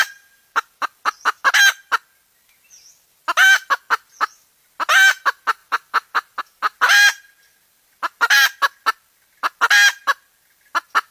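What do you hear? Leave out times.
Jungle fowl hen calling.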